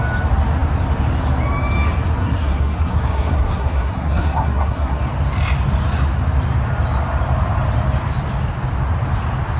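Outdoor ambience: a steady low rumble with scattered short, high chirps and squeaks from small animals.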